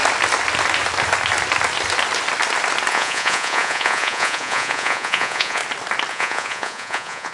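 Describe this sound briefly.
Audience applauding.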